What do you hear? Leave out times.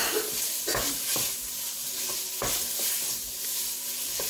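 Wooden spoon stirring food in a stainless steel pot, knocking and scraping against the pot at irregular intervals, over a steady sizzle from the pot.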